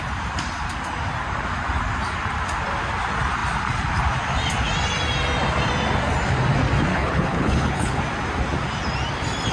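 Outdoor ambience: a steady low rumble of wind and distant traffic, with a few faint high chirping calls about five seconds in and again near the end.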